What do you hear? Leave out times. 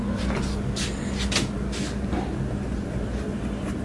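Marker pen writing on a whiteboard: short, irregular scratching strokes as letters are drawn, over a steady low hum.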